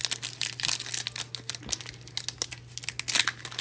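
Plastic-foil wrapper of a football trading-card pack crinkling and tearing as it is handled and opened: an irregular run of quick crackles.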